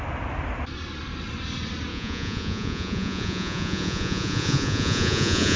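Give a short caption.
A twin-engine jet airliner passing low overhead on its landing approach.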